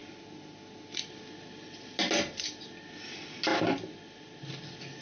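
Clinks and knocks of a stainless steel ruler and circuit board being handled and set down on a wooden desk: a light click about a second in, a louder clatter a little after two seconds, and another just before four.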